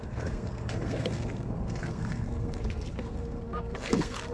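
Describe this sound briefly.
Water sloshing and splashing against a fishing kayak, with scattered sharp knocks and clicks, while a hooked bluefish is played on the line.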